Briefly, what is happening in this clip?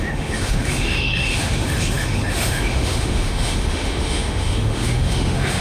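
Small birds calling outdoors.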